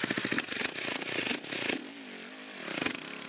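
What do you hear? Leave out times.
Dirt bike engine revving hard in repeated short bursts as the throttle is opened and shut.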